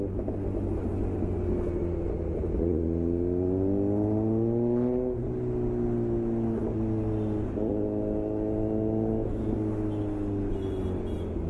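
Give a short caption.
Kawasaki Z900's inline-four engine running under way.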